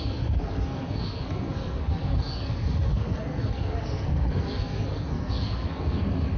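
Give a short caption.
Birds chirping over and over in short, falling calls, over a low outdoor rumble.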